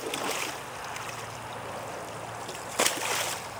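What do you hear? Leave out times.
Shallow river water sloshing around a wader's boots, with a steady low rumble of wind on the microphone that cuts off abruptly.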